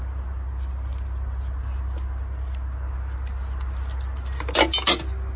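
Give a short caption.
Metal tools and engine parts being handled.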